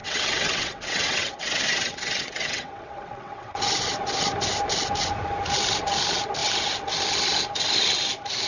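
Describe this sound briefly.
Turning tool cutting into a wooden vase blank spinning on a wood lathe: short scraping cuts broken by brief gaps, with a few longer pauses, over a steady tone underneath.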